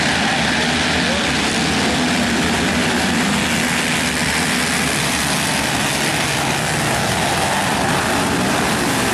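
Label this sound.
ATV engine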